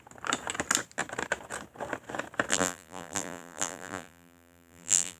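Thin clear plastic packaging tray crinkling and crackling as it is handled, a rapid irregular run of crackles that stops about three and a half seconds in, then one sharper click near the end.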